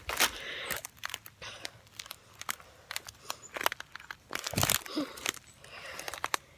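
Irregular crunching and rustling of footsteps through brush, mixed with clicks and rubbing from a handheld phone being jostled.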